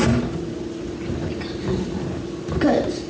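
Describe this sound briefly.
A plastic dish soap bottle being handled.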